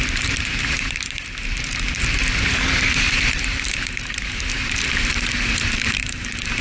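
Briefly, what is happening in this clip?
ATV engine running at a steady cruising speed on a wet road.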